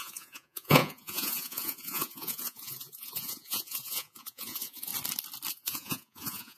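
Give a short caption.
Clear plastic packaging bag crinkling and rustling as hands pull it open and handle it.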